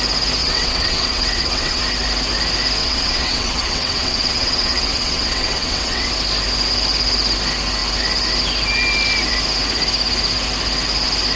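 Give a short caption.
Night insect chorus, crickets trilling in one steady high ring, with scattered short faint chirps.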